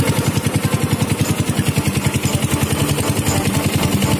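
Small boat engine running steadily under way, a fast even putter of about a dozen beats a second.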